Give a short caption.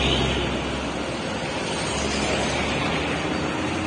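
Diesel engine of a Niigata NFB6W asphalt paver running steadily while it lays hot-mix, with trucks and other road traffic passing close by in several swells.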